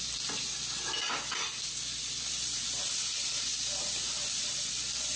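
Diced onion and bell pepper sizzling in rendered bacon fat in a skillet, stirred with a spatula, with two louder clatters of cookware about a second in.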